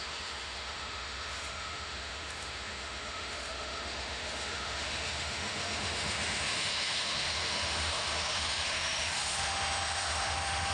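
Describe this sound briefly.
Freight train's diesel locomotives, Norfolk Southern and Canadian National units, passing close by with their engines working hard. Steady engine tones sit over a heavy rumble that grows louder as the units go by.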